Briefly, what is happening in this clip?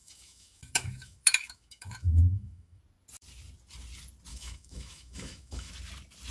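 A metal spoon clinks several times against the pan as coarse salt goes onto diced Korean radish.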